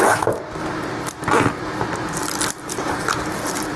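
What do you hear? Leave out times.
Scraping, rubbing and tearing of packaging as a sealed box of trading cards is opened by hand, in irregular strokes and clicks.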